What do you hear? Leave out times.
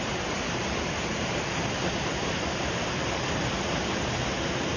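Steady rush of water pouring into a pool and churning it into foam.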